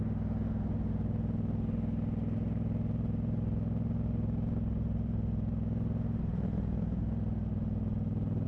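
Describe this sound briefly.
Triumph Bobber's 1200 cc parallel-twin engine running under way at road speed. Its note changes several times as the throttle is opened and closed.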